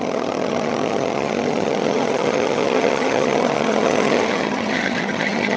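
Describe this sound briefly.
Go-kart's small engine running at speed on a lap, its pitch wavering with the throttle.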